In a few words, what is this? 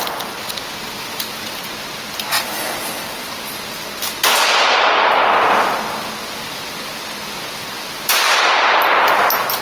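pistol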